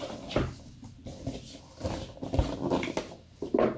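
Cardboard keyboard box being handled and opened: scattered rustles and knocks of cardboard, with a sharper knock near the end.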